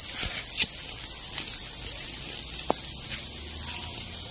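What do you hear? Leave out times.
Steady high-pitched insect chorus, with a few faint clicks.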